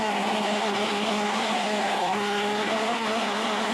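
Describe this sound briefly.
Several chainsaws with carving bars cutting wood at once, their engines revving up and down in overlapping rises and falls. Under them runs a steady lower hum.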